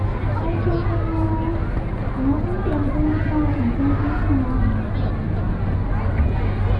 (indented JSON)
{
  "title": "淡水區, New Taipei City - Holiday",
  "date": "2014-04-05 17:27:00",
  "description": "A lot of tourists, Protest crowd walking through\nPlease turn up the volume a little. Binaural recordings, Sony PCM D100+ Soundman OKM II",
  "latitude": "25.17",
  "longitude": "121.44",
  "altitude": "11",
  "timezone": "Asia/Taipei"
}